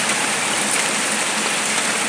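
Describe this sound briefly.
Steady rain falling on wet paving stones and leaves, an even hiss of drops.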